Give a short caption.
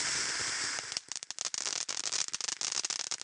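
Sky Scraper ground fountain firework: the lit fuse hisses softly.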